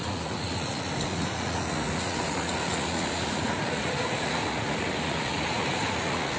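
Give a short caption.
Steady city road traffic noise, an even low rumble.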